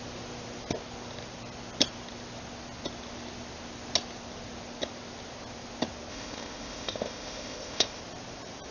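Small hand hoe chopping into sandy soil to dig a hole: faint, sharp ticks about once a second, nine strikes.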